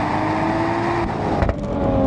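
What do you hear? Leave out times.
Toyota Supra's 3.0-litre turbocharged inline-six pulling at full throttle.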